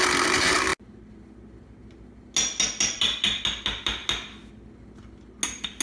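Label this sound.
blender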